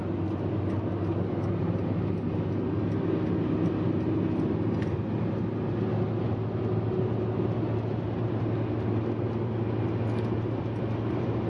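Steady road and engine noise heard inside a car's cabin at highway speed, with a low, even hum throughout.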